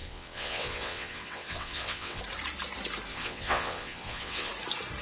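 Water running steadily from a kitchen sink faucet as hands are washed under it.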